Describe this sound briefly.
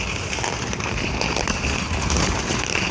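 Rubber skate wheels rolling over rough, bumpy pavement: a steady gritty rumble with scattered sharp clicks and knocks.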